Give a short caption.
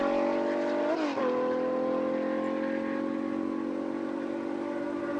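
Jaguar XJR-5 race car's 6.2-litre naturally aspirated V12 accelerating at full throttle. Its pitch climbs in long rising sweeps, broken by gear changes.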